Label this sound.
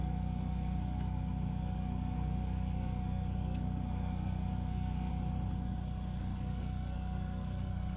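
engine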